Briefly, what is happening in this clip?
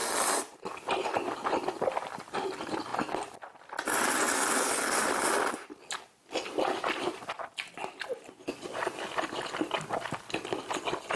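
A person eating ramen noodles from budae-jjigae, close-miked.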